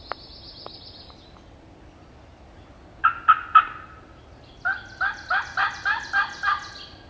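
Turkey calling made by mouth, with hands cupped to the mouth: three sharp yelps, then after a pause a run of about seven evenly spaced yelps, roughly three a second. A songbird trills briefly at the start.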